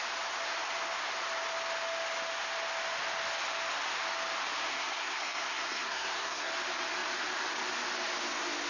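Steady rain hiss. In the last few seconds a faint low hum comes in from an approaching electric train.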